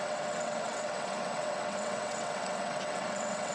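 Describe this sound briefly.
1960s Bridgeport milling machine side-milling the edge of a metal block with an end mill, running steadily with a constant whine from the spindle and cut.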